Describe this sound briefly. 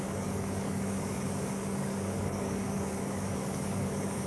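Paint booth ventilation fans running with a steady, loud hum, under the hiss of a compressed-air spray gun spraying paint.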